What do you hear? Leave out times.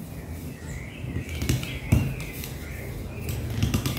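Wooden rolling pin rolling over dough on a table, with a few dull knocks.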